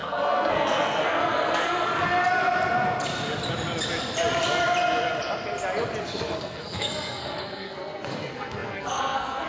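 Basketball game sounds in a large gym: a basketball bouncing on the hardwood floor, with players' and spectators' indistinct voices echoing in the hall.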